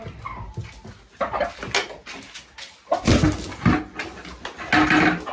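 Laying hens calling in the chicken coop: faint calls at first, then several loud calls from about a second in, the loudest near the middle and near the end.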